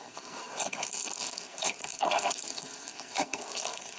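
Hand pressing and squeezing thick slime mixed with foam beads: crackling and popping, with several sharp pops and the loudest about three and a half seconds in.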